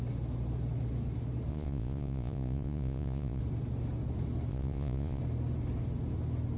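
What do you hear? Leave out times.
Turboprop airliner's engine and six-bladed propeller at takeoff power, heard from inside the cabin. It is a loud, steady drone with a strong low hum through the takeoff roll and into the climb.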